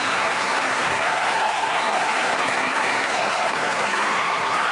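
Crowd applauding steadily in a large gymnasium, for a point awarded by the referees' raised flags in a kendo match.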